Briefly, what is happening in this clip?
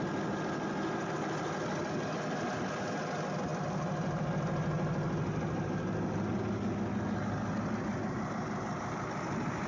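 CAT 613C paddle wheel scraper's V8 Caterpillar 3208 turbo diesel running steadily.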